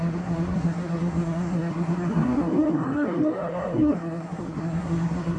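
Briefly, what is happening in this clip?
Steady mechanical hum of dairy-barn machinery.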